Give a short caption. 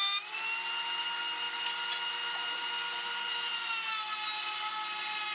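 Benchtop thickness planer running, planing 2x3 pine boards: a loud, steady high whine that drops in pitch each time the cutterhead takes the load of a board, and rises back when the board clears.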